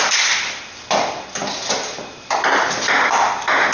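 Table tennis ball struck back and forth, sharp clicks of the ball on paddles and table in a quick rally, with a gap of about a second near the middle before play picks up again.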